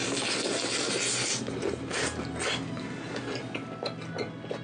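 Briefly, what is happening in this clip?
Close-miked eating of roast chicken.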